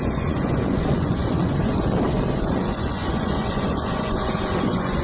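Massey Ferguson tractor's diesel engine running steadily under load while its hydraulics tip a trolley and the soil slides out, with wind buffeting the microphone.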